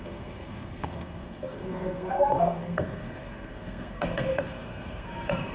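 Writing by hand: soft strokes with a few short, sharp taps, several close together a little past the middle.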